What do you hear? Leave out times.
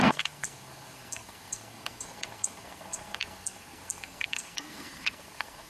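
A single shotgun shot at a wild turkey gobbler at long range.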